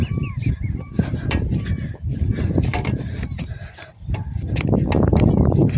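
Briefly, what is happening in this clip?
Wind buffeting a phone microphone outdoors, with short clicks and rustles as the person walks through paddock grass.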